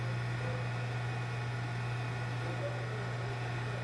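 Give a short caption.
Blommer melting tank's 15 hp electric motor drive running its sweep agitator: a loud, steady hum with a strong low drone and a cluster of steady higher tones above it.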